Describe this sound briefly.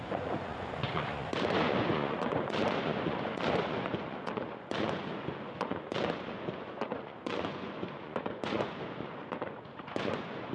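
Fireworks display.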